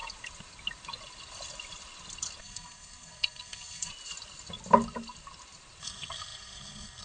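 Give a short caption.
Shallow stream water gurgling and lapping around a half-submerged camera, with splashing as a black bear wades and dips into the water.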